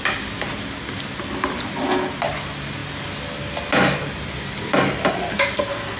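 A spatula scraping and tapping against a non-stick frying pan as thick chili sambal is scraped out into a bowl: a few scattered clicks and knocks, the loudest about three and a half seconds in.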